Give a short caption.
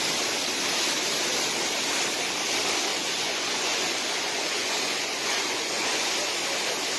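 The Bregalnica river rushing steadily, swollen high and fast by heavy rain.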